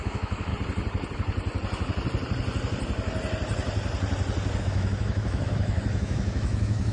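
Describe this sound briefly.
A vehicle engine running with a steady low drone.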